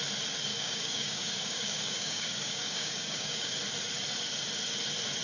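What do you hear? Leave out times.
Sawmill band saw running, its vertical blade ripping lengthwise through a timber plank: a loud, steady, mostly high-pitched hiss that does not let up.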